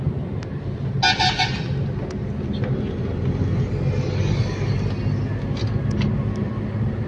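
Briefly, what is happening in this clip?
Steady low rumble of a car driving, heard from inside the cabin.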